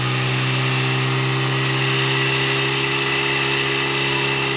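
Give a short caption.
Portable fire pump engine running hard at a steady high speed as it drives water through the attack hoses.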